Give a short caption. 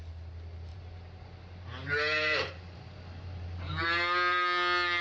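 Young calves mooing.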